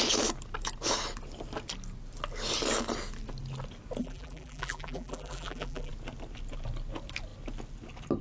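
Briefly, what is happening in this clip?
Close-miked eating sounds of seaweed soup (miyeok-guk) and its seaweed: soft chewing and mouth noises.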